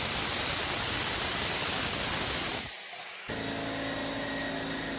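Loud machine noise: a dense rushing noise that cuts out almost three seconds in, then a steadier, quieter motor hum with a held whine.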